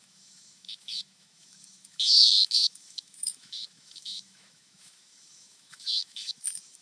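A locust buzzing its wings in short, high bursts while a dog chases it in the grass: two brief buzzes about a second in, the loudest and longest burst at around two and a half seconds, a few more just after, and a last cluster near the end.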